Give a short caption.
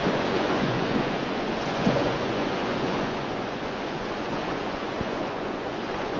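Ocean surf.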